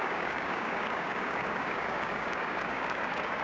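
A large theatre audience applauding steadily, a dense, even clapping.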